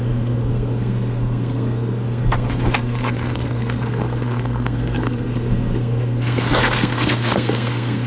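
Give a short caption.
A steady low hum throughout.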